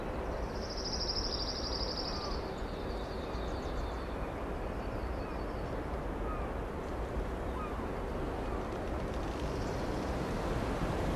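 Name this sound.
songbird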